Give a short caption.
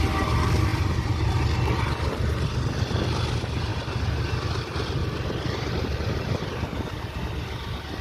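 Norfolk Southern diesel locomotives sounding their air horn for the grade crossing.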